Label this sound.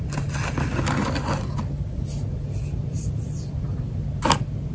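handling noise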